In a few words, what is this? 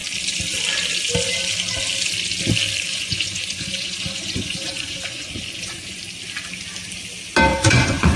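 sizzling plate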